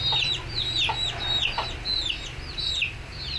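Chicks peeping: a steady run of short, high, falling cheeps, several a second, with a few faint clicks among them.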